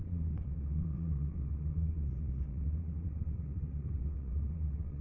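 Steady low outdoor rumble, with a low hum that fades out about three seconds in.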